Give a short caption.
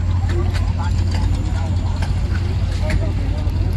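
People talking in the background over a steady low rumble, with scattered sharp clicks.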